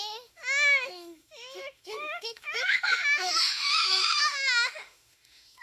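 A toddler girl's high-pitched squeals and giggles, with a long, loud shriek about three seconds in and a held high squeal near the end.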